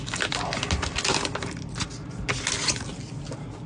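Crinkling and rustling of a shiny foil card pack being pulled open by hand, with irregular sharp crackles as the wrapper is worked loose to get the card out.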